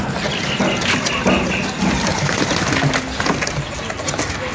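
Madrasi fancy pigeons stirring on a wooden coop: scattered light taps and wing flutters, the loudest about two seconds in, with a soft coo.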